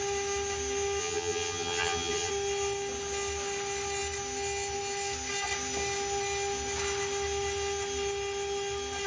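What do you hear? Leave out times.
CNC wood router's spindle running with a steady whine while its small bit carves a relief pattern and a pocket into a wood panel, the cutting noise of the bit in the wood under the whine.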